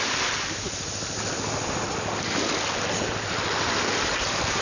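Shallow sea water washing and splashing around people moving through it, with wind on the microphone.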